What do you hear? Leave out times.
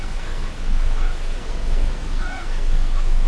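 Canada geese honking.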